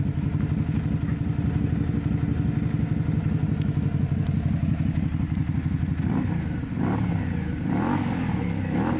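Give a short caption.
A 2013–2014 Can-Am Spyder's Rotax V-twin engine idling with an even, lumpy pulse through a long polished RLS aftermarket exhaust.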